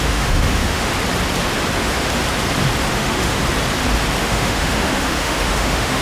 Pontinha, Portugal - Thunderstorm in a street alley
Recorded in a H6 Zoom recorder
NTG-3 Rhode mic with rhode suspension and windshield.
The end of a passing thunderstorm in an alley on the suburbs of Lisbon